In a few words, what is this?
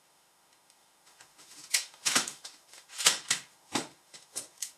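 laptop parts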